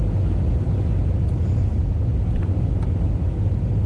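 Steady low rumble of an Airbus A320 in flight, heard inside the passenger cabin on final approach: engine and airflow noise, with a faint steady hum above it.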